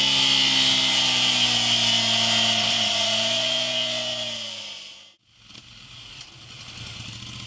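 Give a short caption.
Ducati Scrambler 800's air-cooled L-twin engine running through a MIVV Ghibli slip-on exhaust, its note rising and falling over and over as it is revved and eased off.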